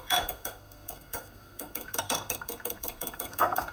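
Two raw eggs being beaten in a small glass bowl, the utensil clicking rapidly against the glass, several strokes a second, with a short lull about a second in.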